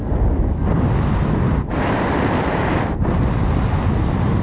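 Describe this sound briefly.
Wind noise from the airflow of paraglider flight buffeting the pilot's camera microphone: a loud, deep rushing that swells and dips in gusts.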